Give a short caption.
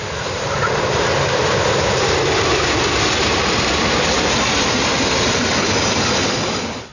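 Passing KAI diesel locomotive and passenger train: the engine drones loudly along with wheel-on-rail noise.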